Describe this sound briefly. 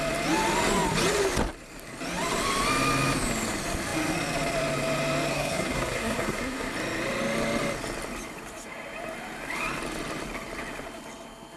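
Electric motor and gear whine of a Traxxas E-Maxx RC monster truck, picked up by the truck's own onboard camera, rising and falling in pitch as the throttle is worked while it drives over grass and dirt.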